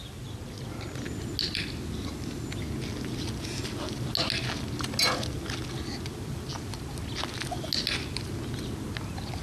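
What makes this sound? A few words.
clicks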